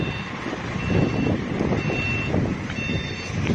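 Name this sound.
reversing alarm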